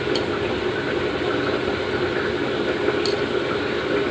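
Steady low hum and hiss of a running machine in the kitchen, with two light clinks of a steel spoon against a steel bowl as sauce is scooped.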